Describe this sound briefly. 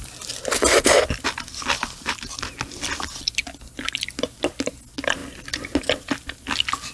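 Close-miked wet chewing of soft octopus eggs, with many small sticky mouth clicks.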